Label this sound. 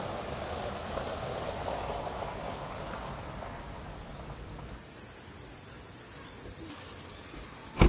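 insects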